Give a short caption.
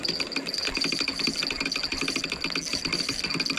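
Spinning fishing reel being cranked steadily, its gears ticking rapidly as line is wound in. A steady high whine runs under the ticking.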